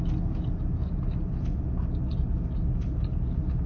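Chewing and short smacking clicks of someone eating a fritter, over a steady low rumble inside a parked pickup truck's cab.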